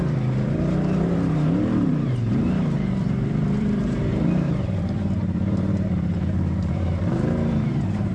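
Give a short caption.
Polaris RZR side-by-side engine running at low speed over rocks, its pitch rising and falling with repeated short throttle blips.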